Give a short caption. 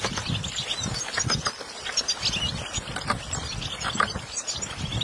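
A flock of European goldfinches chirping and twittering, many short calls overlapping, as they are shaken out of wooden crates, with scattered light knocks from the crates being handled.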